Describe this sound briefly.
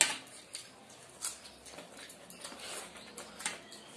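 Close eating sounds of two people eating rice and chicken curry by hand: chewing and lip smacks with fingers working rice on plates, as scattered irregular clicks and smacks.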